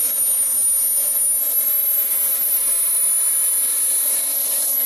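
Small turbine jet engines of a large radio-controlled model jet running steadily, a thin high-pitched whine over a constant rush of exhaust noise.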